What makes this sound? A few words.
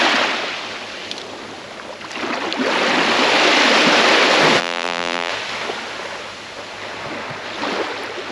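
waves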